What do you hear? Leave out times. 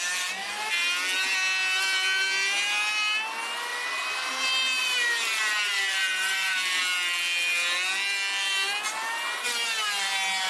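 Electric hand planer shaving a wooden board.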